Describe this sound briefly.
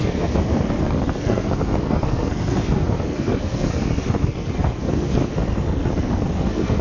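Passenger train running at speed, heard from an open window beside the coach: a steady rumble and clatter of wheels on the rails, mixed with wind rushing over the microphone.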